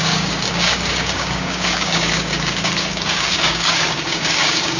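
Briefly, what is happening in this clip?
Cooking and food-preparation handling sounds: irregular small clicks and knocks of utensils against pans and crockery, with some crinkling, over a low steady hum.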